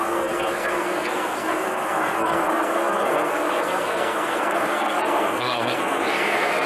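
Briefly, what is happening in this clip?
NASCAR Winston Cup stock cars' V8 engines running at racing speed around the oval, with cars passing and their pitch rising and falling as they go by.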